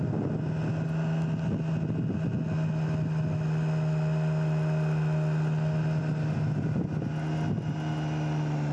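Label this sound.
vehicle engine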